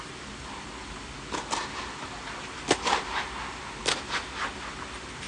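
Tennis ball struck by rackets and bouncing on a clay court during a rally: a string of sharp pops, the loudest about three seconds in, over a steady low background noise.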